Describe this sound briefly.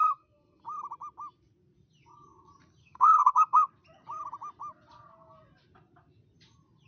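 Zebra dove (perkutut) cooing.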